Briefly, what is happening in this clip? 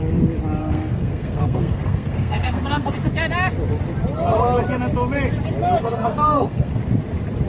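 Wind rumbling on the microphone over small waves washing against shore rocks, with distant voices calling out in the later part.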